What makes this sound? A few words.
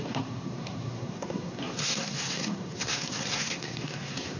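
tissue paper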